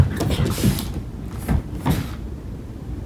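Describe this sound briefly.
A puppy and a cat tussling on a hardwood floor: scattered clicks and taps of claws and paws on the wood.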